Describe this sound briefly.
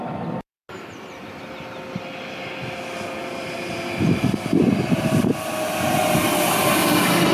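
Red DB Talent 2 electric multiple unit approaching and passing underneath: a steadily rising rush of wheels on rail and air, with a faint steady electric whine.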